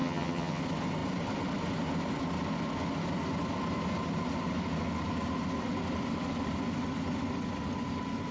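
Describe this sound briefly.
Diesel shunting locomotive's engine running steadily.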